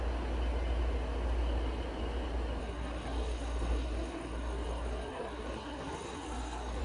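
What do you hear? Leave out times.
Passenger train moving slowly through the station, a low rumble that slowly fades.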